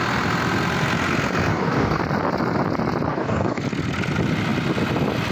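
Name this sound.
tractor engine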